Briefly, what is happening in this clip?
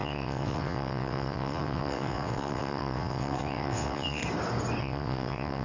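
Insects chirping in a steady, pulsing high drone, with a few short higher chirps scattered through and a low steady hum underneath.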